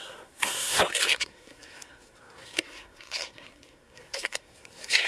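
Rustling, crinkling handling noises as gloves are worked on over wet hands, with a few short scrapes and a sharp click; the loudest rustles come about half a second in and near the end.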